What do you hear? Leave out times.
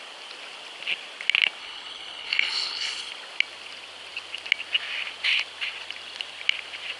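Frogs calling at dusk.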